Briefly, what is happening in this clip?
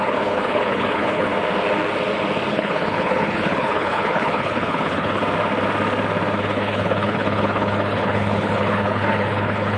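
AS532 Cougar helicopter running on the ground with its rotors turning: a steady turbine and rotor noise over a constant low hum.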